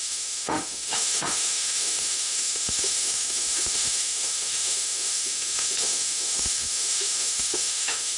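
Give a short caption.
Garlic and onion sautéing in olive oil in a hot pan, sizzling steadily while being stirred, with a few sharp knocks of the utensil against the pan.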